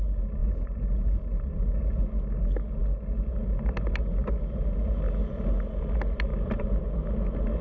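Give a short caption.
Wind buffeting the microphone of a camera mounted on a moving road bike, with tyres running on asphalt: a steady low rumble. A few short clicks from the bike come through it.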